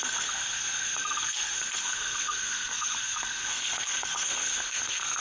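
Rustling and scattered sharp ticks of footsteps and movement through dry leaves and brush, over a steady high-pitched drone with short trills now and then.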